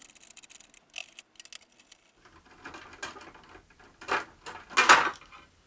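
Screwdriver working small screws out of a projection TV optical assembly's metal chassis, with a run of light ticks and clicks, then two louder scraping knocks as the metal parts are handled about four and five seconds in.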